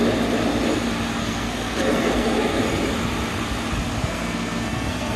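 Belt-driven blower motor of a direct-fired makeup air unit running steadily, a constant hum with bearing noise over it. The bearings have no play, just the noise; the belt is loose and the drive pulley worn.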